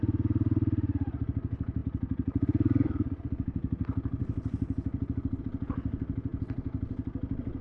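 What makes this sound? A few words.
motorcycle engine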